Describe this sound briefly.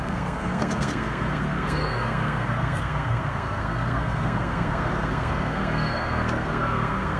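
Steady low motor-vehicle rumble.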